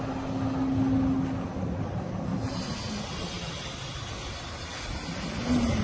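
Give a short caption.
An engine running with a steady hum that rises in pitch and holds there several times, falling back in between, under heavy wind rumble on the microphone.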